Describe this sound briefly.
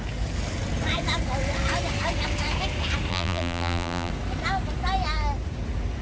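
Steady rumble of road traffic with motorbikes and trucks passing, under indistinct talking nearby and a thin plastic bag rustling as greens are bagged.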